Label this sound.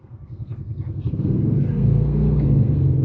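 vehicle engine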